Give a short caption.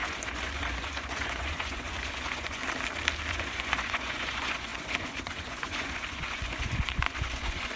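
Bicycle tyres rolling over a dirt and gravel trail: a steady crackling hiss with many small clicks, over a low rumble.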